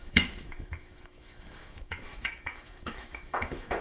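Wooden rolling pin rolling out soft dough on a countertop, giving a string of light knocks and clatters, the sharpest about half a second in and several more in the second half.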